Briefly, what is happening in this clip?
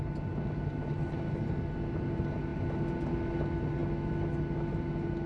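Steady cabin noise inside a Boeing 737-800 taxiing at low power: the CFM56-7B engines and cabin air system make an even hum with several constant tones that hold the same pitch throughout.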